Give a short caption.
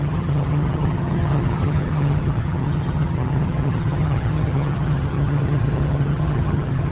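Busy city street traffic: a steady, dense mix of motorbike and car engines and tyres passing, with a few short high beeps in between.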